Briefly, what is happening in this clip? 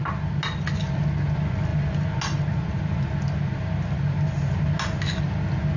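Metal spoon stirring chicken pieces in egg and cornflour in a bowl, the spoon clinking sharply against the bowl several times, over a steady low hum.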